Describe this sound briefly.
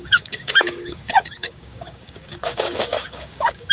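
Grey francolin dust-bathing in loose dry soil: a scatter of soft ticks and patter of flicked dirt, with three louder rustling rushes as it scuffles and throws dust over itself.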